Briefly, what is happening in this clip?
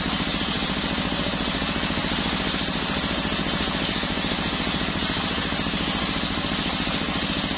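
Horizontal single-cylinder diesel engine running steadily with a fast, even knocking beat, driving a circular saw blade that rips through a teak log, with a steady high sawing noise over the engine.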